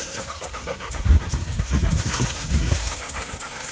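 A dog panting hard and fast, in a quick, even rhythm, with a few low bumps around the middle.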